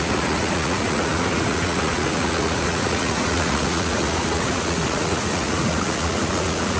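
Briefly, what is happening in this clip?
Steady rushing of a waterfall and the shallow stream below it, water pouring into the pool and running over stones.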